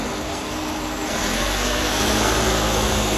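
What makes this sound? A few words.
vehicle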